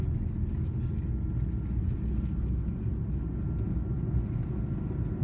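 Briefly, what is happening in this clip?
Airbus A330-300 turbofan engines at takeoff thrust, heard from inside the cabin during the takeoff roll: a loud, steady low rumble with a faint whine above it.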